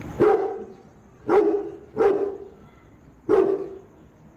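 A large black guard dog barks four times at a gate in deep, loud, single barks with uneven gaps between them.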